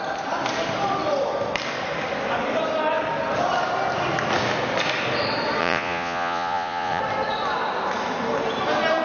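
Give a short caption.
Indoor field hockey play in a reverberant sports hall: players shouting and calling to each other, with repeated sharp clacks of sticks hitting the ball and the ball striking the side boards, amid footsteps on the wooden floor.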